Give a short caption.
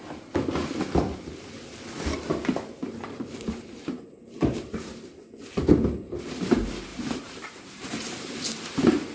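Plastic packaging and cardboard being handled as a boxed blender is unpacked: irregular crinkling and rustling of a plastic bag and bubble wrap, with occasional knocks of the box.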